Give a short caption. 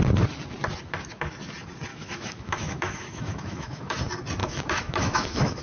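Chalk writing on a green chalkboard: a run of quick taps and scratching strokes.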